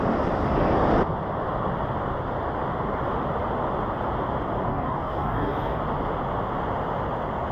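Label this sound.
river rapids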